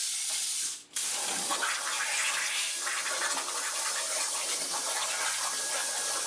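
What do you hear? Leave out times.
Hypertherm Powermax65 plasma torch on a CNC table cutting 3/16-inch mild steel: a loud, steady hiss of the plasma arc and its air.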